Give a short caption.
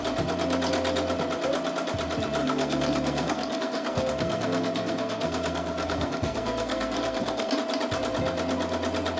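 Domestic sewing machine stitching steadily at speed in free-motion mode, feed dogs dropped and the fabric guided by hand: a fast, even needle clatter over a steady motor whine.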